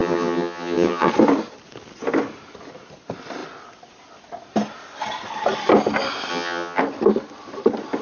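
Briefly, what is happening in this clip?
Wooden Langstroth hive frames being set into a wooden brood box and shuffled into place: irregular wooden knocks, clatter and scraping, in several bursts with short pauses between them.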